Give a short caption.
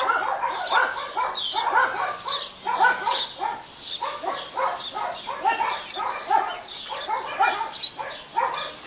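House sparrows at a nest box.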